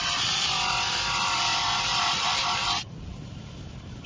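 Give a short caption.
Stainless steel watch case parts and the crystal pressed against a spinning buffing wheel on a bench polishing motor: a loud, high rubbing whine whose pitch wanders as the piece is worked. It drops several times to a quieter hum when the piece is lifted off the wheel.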